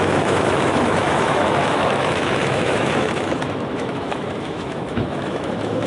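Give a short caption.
City street traffic noise: a steady hiss of passing vehicles.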